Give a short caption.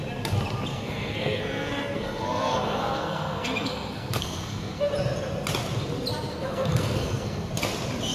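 Badminton rackets striking a shuttlecock during a doubles rally.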